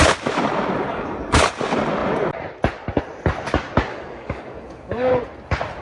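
Two loud shotgun shots about a second and a half apart, each with a short echo trailing after it. Several fainter sharp cracks follow.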